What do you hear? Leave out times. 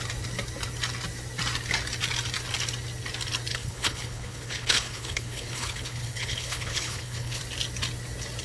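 Rustling and crinkling of wrapping, with irregular small clicks and light knocks, as pie crust is unwrapped and handled.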